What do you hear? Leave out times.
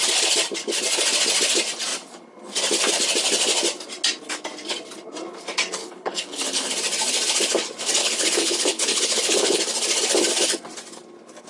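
Old hand saw ripping lengthwise through a log, the teeth cutting the wood in spells of steady sawing broken by short pauses.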